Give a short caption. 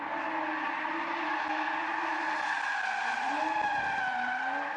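BMW F31 335i estate drifting: its tyres squeal steadily over the turbocharged straight-six engine held at high revs.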